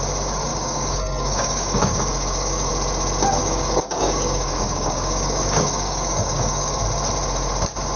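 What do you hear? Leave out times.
Iveco side-loader garbage truck running, its diesel engine and hydraulic lifting arm working as the arm grabs, lifts and tips wheelie bins, with a steady hiss and a few sharp clunks of bins.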